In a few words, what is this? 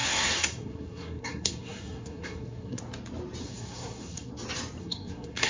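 cordless drill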